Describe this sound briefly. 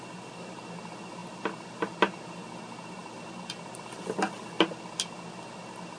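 Hobby knife blade trimming flash off a cast piece in a silicone mold: scattered sharp clicks and short scrapes as the blade catches the casting, over a low steady hum.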